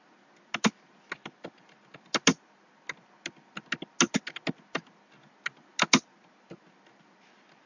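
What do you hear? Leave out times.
Computer keyboard typing: irregular single keystrokes, some in quick runs, as a line of text is typed.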